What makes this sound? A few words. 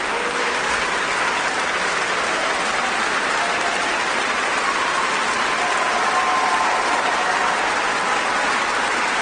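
audience applause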